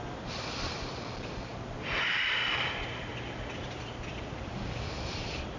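A person breathing deeply through the nose during a held yoga stretch: a soft breath about half a second in, then a louder one between one and a half and two and a half seconds in.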